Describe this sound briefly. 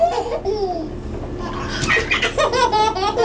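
Babies laughing at each other in high-pitched giggles, in two runs of rapid bursts with a short lull between.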